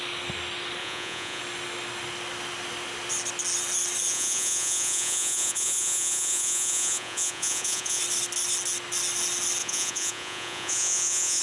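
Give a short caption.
Dental lab handpiece running steadily with a finishing wheel, its motor giving a constant whine while the wheel grinds a metal alloy coping in spells of scratchy high hiss that start and stop as it is pressed on and lifted. The handpiece is set at a low speed meant for finishing zirconia.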